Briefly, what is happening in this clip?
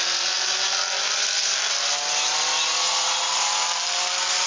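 Several dirt-track stock cars racing on the oval, their engines running hard, with the engine notes rising and falling as the cars go through the turn and pass.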